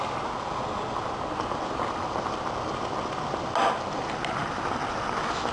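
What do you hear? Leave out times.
Fry bread dough sizzling in hot oil in a frying pan: a steady crackling hiss.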